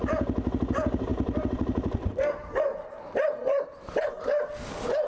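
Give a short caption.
Suzuki LT-Z 400 quad's single-cylinder four-stroke engine idling.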